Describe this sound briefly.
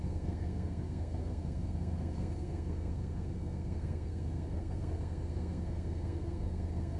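Steady low hum, with a few faint light clicks scattered through it.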